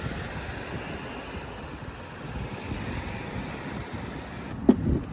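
Steady background noise, an even hum and hiss of the kind heard from traffic or a vehicle, with a brief louder sound near the end.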